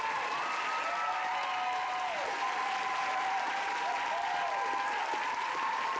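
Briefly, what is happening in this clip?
A large theatre audience applauding steadily and loudly, with cheering voices rising and falling over the clapping.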